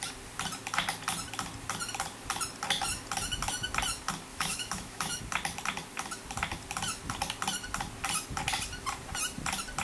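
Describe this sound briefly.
Dense, irregular clicking, ticking and squeaking of electric guitar strings being handled and wound at the headstock while an Ibanez S520 is re-strung, over a steady low hum.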